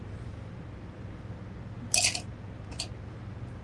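Two short scratchy strokes of a pen marking a fur coat's canvas interlining, about two and three seconds in, over a faint steady low hum.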